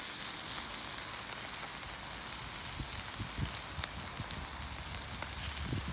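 Chicken drumsticks sizzling on a barbecue grill: a steady hiss with scattered crackles. A few low thumps come near the end.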